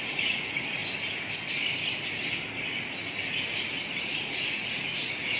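A flock of budgerigars chattering together: a dense, continuous mass of overlapping chirps and warbles with no pause.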